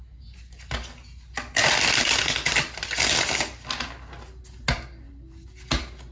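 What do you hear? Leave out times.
A deck of cards being shuffled by hand in three bursts of rapid, fluttering clicks, with a few single taps in between.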